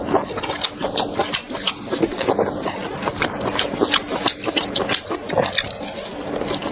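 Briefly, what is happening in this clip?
Close-miked eating of soft, saucy braised food: wet chewing and biting with many small mouth clicks.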